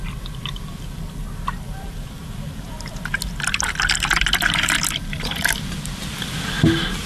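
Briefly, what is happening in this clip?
Milk pouring from a glass bottle into a mug.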